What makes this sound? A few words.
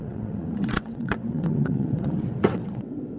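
shotgun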